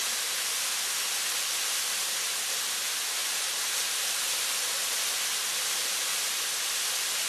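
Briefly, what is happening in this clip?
Waterfall pouring down a rock face into a pool.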